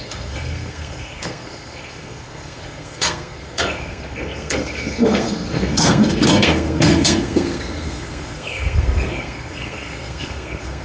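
Metal wheelbarrow with a metal pail in its tray rattling and clanking as it is pushed over grass, a few knocks at first, loudest for a couple of seconds past the middle as it passes close. Faint bird chirps behind it.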